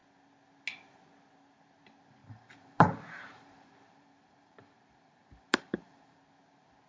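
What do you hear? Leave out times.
Scattered short clicks and taps from a computer mouse and keyboard being handled, about ten in all.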